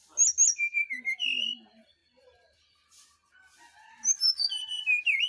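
Brown-chested jungle flycatcher singing two short phrases of clear whistled notes, each opening with high notes that step down into lower warbles.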